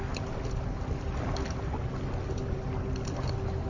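Gentle lake waves lapping, soft and steady, with faint crackles of a campfire scattered through it and a thin steady tone underneath.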